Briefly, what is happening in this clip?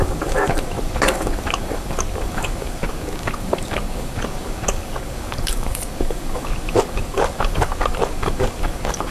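Close-miked chewing of oily spaghetti with whole peperoncino chilies, with short crunchy crackles and small clicks of wooden chopsticks and a wooden spoon against the plate.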